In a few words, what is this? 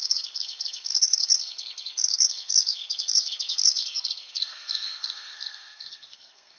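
birds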